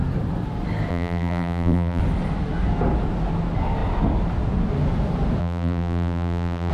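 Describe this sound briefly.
Steady rushing and splashing water of the Splash Mountain log flume channel as the log boat moves along it, with wind on the microphone adding a low rumble.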